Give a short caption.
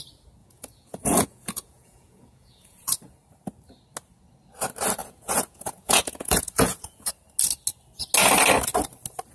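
A cardboard box being cut and opened by hand: scattered scrapes, small knocks and tearing of the box cutter through packing tape and card.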